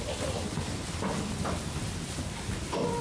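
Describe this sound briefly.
A herd of goats, adults and kids, bleating in a pen: many separate and overlapping calls of different pitches.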